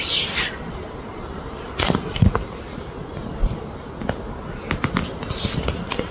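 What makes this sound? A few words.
bird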